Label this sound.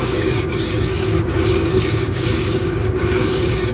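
knife sharpening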